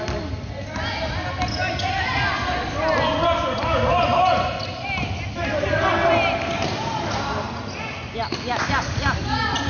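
Basketball being dribbled and players running on a gym court, with voices of players and spectators over the top.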